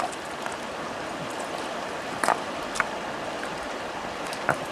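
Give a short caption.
Shallow river water sloshing and splashing as hands and a hoe work in it, with sharp knocks of smooth river stones being set against each other.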